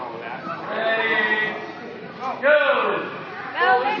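Young children's high-pitched voices laughing and squealing, with one held call a second in and a louder burst of squeals near three seconds.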